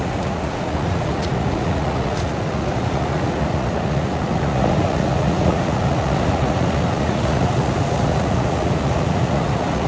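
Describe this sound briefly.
Ocean surf: large waves breaking and washing in as a steady rush of noise.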